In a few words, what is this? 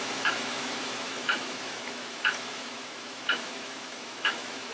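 clock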